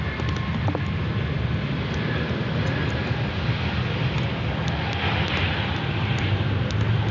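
Jet engines of an Airbus narrowbody airliner moving along a distant runway: a steady low rumble, with a broader rush of noise swelling about four and a half seconds in.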